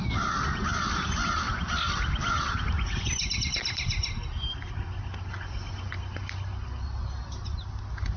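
A crow cawing about five times in quick succession, starting about half a second in, followed by a brief rapid high chatter. A steady low rumble runs underneath.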